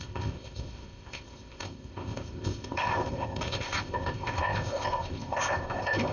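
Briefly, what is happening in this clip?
Handling noise from wiring work on an electric scooter: wires and plastic connectors rubbing, scraping and clicking against the metal frame.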